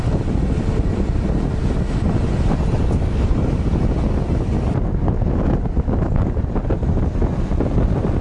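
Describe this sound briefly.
Steady engine and road rumble heard from inside a moving non-AC bus at highway speed, with wind buffeting the microphone at the window.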